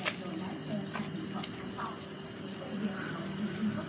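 Crickets chirping: a steady, high, evenly pulsing trill, with a few faint clicks over it.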